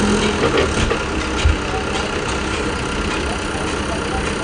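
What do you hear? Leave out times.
Backhoe loader's diesel engine running steadily at idle, with a few sharp knocks and scrapes of shovels working rubbish close by.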